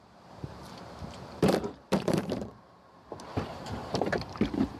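Plastic water bottle flipped and landing on a hard surface with a sharp knock about one and a half seconds in, then a second knock with a short clatter as it slides; a run of lighter knocks follows.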